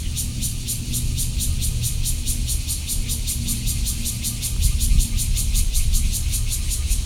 Fugang, Yangmei City, Taoyuan County - Cicadas
In a disused factory, Cicadas., Train traveling through, Distant thunder hit, Sony PCM D50 + Soundman OKM II
Taoyuan County, Taiwan